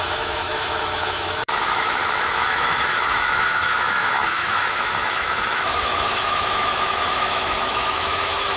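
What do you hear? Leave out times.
Electric woodworking power tool cutting or planing wood, running steadily.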